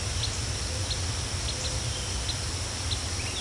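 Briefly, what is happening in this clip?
Dawn chorus of crickets and birds: the crickets' steady high trill runs on without a break, while birds call over it in many short, quick chirps that fall in pitch. A low steady rumble sits underneath.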